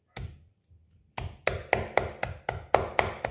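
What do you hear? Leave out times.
Steel cleaver chopping red chillies on a wooden chopping board, mincing them fine.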